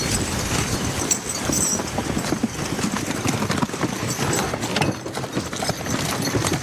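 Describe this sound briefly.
A team of two draft horses, a Suffolk Punch and a Percheron, walking steadily in harness on packed snow and ice, their hoofbeats clopping over the continuous scrape of the sled runners and the rattle of the harness and trace chains.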